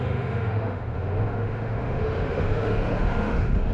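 Triumph Tiger 1200 Rally Pro's three-cylinder engine running steadily under way off-road, with a rush of wind and trail noise over it, growing slightly louder toward the end.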